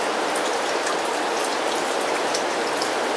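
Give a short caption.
Steady rain falling: an even hiss with scattered drops tapping.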